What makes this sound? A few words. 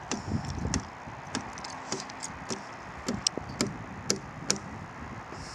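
knocking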